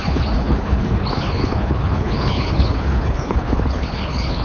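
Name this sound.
bird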